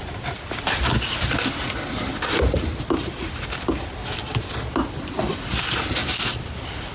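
A handful of short knocks of a mallet driving a leather punch through the leather onto a plastic cutting board, the loudest about two and a half seconds in, with light rustling and scraping as the leather and tools are handled.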